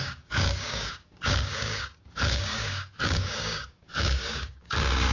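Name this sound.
power driver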